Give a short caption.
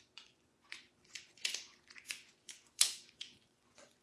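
Close-up eating sounds.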